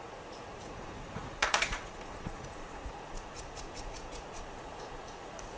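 Small metal hand tool working on a phone circuit board: a short scratchy scrape about one and a half seconds in, then a quick run of light, sharp clicks.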